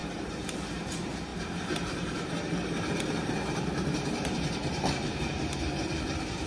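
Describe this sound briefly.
Empty wire shopping cart rolling across a smooth concrete store floor: a steady rumbling rattle from the wheels and the wire basket, with a few sharper knocks.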